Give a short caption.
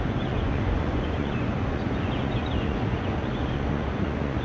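Steady distant city ambience: a low, even rumble of traffic with faint short bird chirps scattered through it.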